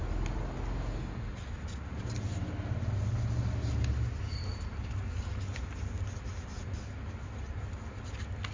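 Paper being folded and creased by hand, with faint scattered crinkles and ticks over a steady low rumble that swells twice.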